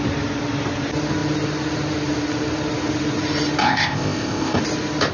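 Moulding sand being rammed into a metal casting flask with a metal rammer bar: several sharp knocks in the last two seconds, over a steady low hum.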